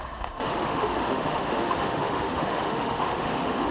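Steady rush of stream water pouring over a small weir, coming in suddenly about half a second in.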